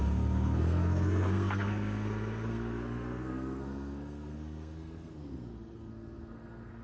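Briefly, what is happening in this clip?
Chevrolet S-10 Blazer engine accelerating away from a standing start, its pitch rising steadily.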